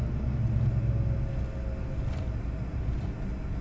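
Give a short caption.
Cabin noise of a Boeing 757-200 rolling out on a wet runway after touchdown: a steady, heavy rumble from the wheels and airframe, with the engine whine slowly falling in pitch as the jet slows.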